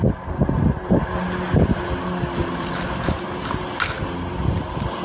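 Wind buffeting the microphone in uneven low thumps, over a steady low hum like a vehicle engine running. There are a few sharp clicks, one about three and a half seconds in and another near the end.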